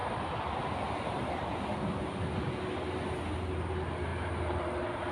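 Steady road-traffic rumble from the concrete overpass, with a deeper engine hum of a heavier vehicle swelling from about one and a half to four and a half seconds in.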